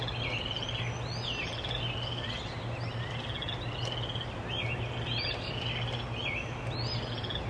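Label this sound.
rain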